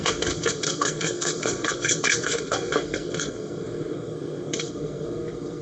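Eggs being beaten by hand in a bowl: the utensil clicks rapidly against the bowl, about six strokes a second, and stops about three and a half seconds in. One more light tap near five seconds.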